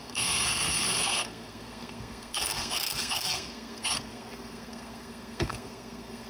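Pneumatic air ratchet spinning the forcing screw of a homemade drive gear puller on a Bendix air compressor, pulling the drive gear off. It runs with a steady high whine, stops for a moment just after the start, then runs again for over a second. Several short bursts follow, then a single sharp click.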